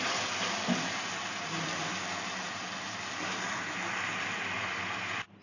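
Thick ridge-gourd masala curry sizzling in an aluminium pot as it is stirred with a wooden spoon, a steady hiss that cuts off suddenly near the end.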